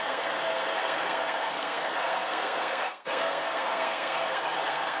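Heat gun blowing with a steady rushing hiss and a steady whine, heating Loctite-locked Torx screws on a Polaris RZR XP 1000 secondary clutch so they will break loose. It cuts out for a moment about three seconds in.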